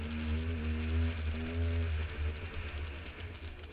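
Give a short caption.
Dirt bike engine running under load on a steep climb.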